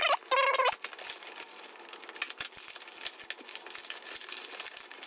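Black plastic wrapping crinkling and crackling as it is handled and cut open with a utility knife. A short pitched squeak sounds in the first second.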